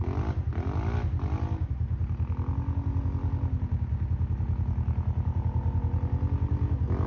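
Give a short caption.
Side-by-side UTV engine running at low speed.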